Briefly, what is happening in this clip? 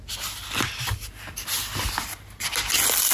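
Bar-soap wrappers being torn open and crinkled by hand.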